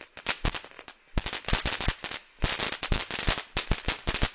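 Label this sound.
firework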